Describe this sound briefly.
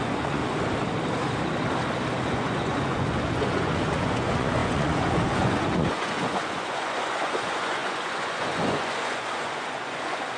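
Steady outdoor wash of wind and water at a shoreline, with a faint steady hum underneath.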